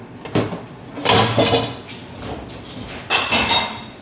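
Black pepper being added to a pizza from a kitchen pepper container: a few short rattling, clattering sounds, the loudest about a second in and another near the end.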